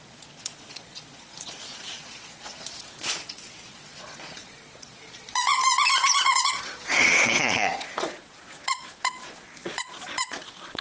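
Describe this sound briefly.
A squeaky toy being chomped by a Siberian husky puppy.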